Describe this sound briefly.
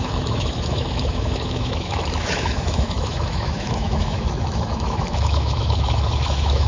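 Steady rush of flowing water pouring into a pond.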